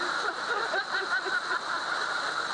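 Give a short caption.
Rushing, churning water of a boat's wake, with voices over it.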